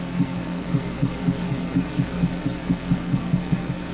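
Soft, muffled low knocks on the desk from working the computer while painting, about three to four a second and quickening after the first second, over a steady electrical hum and faint hiss.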